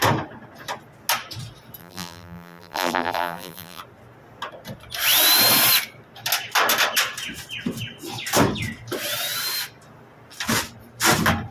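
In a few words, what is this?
power drill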